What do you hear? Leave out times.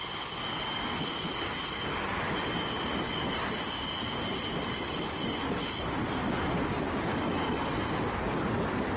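Rail vehicle running past.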